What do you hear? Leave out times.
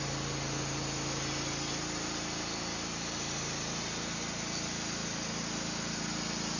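Wood-Mizer LT15 portable band sawmill running steadily, its band blade cutting through a cedar log.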